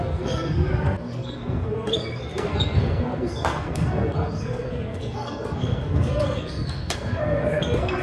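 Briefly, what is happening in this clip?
Badminton rally.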